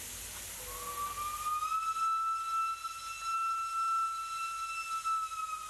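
Pacific steam locomotive's whistle blowing one long note over the hiss of escaping steam. It rises in pitch as it opens about half a second in, holds steady, and dips slightly near the end.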